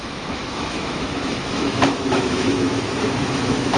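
Nankai commuter electric train, unit 1051F coupled to 8315F, pulling into the station past the microphone. Its motors give a steady hum that grows louder, with a few sharp clicks of the wheels over rail joints about one and a half seconds in and again near the end.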